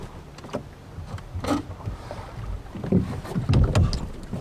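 Knocks and thumps on a small fiberglass boat as someone moves about and handles gear: several light knocks, then two loud thumps close together near the end.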